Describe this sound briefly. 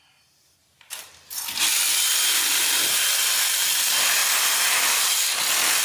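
Cordless DeWalt oscillating multi-tool cutting through nails driven through a band board into concrete.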